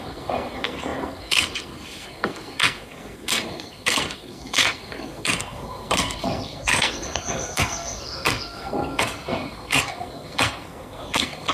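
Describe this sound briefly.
Hand hoe chopping into dry, clumpy soil.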